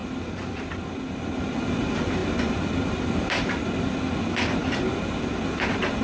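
Kitchen knife slicing through tomatoes and knocking on a cutting board: six sharp, irregular taps in the second half, about one a second.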